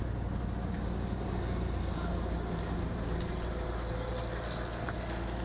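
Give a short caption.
Diesel engine of an old Mercedes-Benz cargo truck running at low speed as the truck creeps forward.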